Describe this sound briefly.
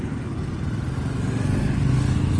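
Steady city street traffic of motorbikes and cars passing close by, their engine and tyre noise swelling and fading as each goes past.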